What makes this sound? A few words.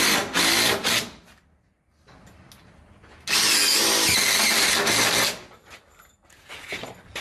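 cordless drill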